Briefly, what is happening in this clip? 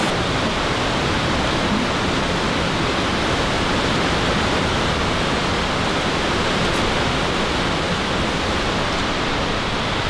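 Whitewater rapids of the Cheakamus River rushing over rocks, a steady loud roar of water.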